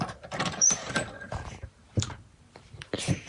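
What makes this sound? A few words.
fire alarm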